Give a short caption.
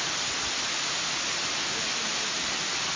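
Waterfall cascading down a tiered rock face: a steady, unbroken rush of falling water.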